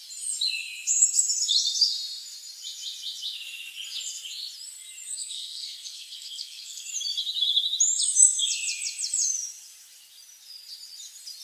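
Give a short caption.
Forest ambience of several songbirds singing: rapid high trills and chirps come in bursts.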